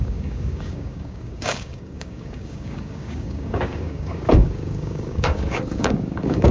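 Honda car doors being worked by hand: handle and latch clicks and knocks, with a heavy door-shutting thump about four and a half seconds in, the loudest sound, and another thud near the end.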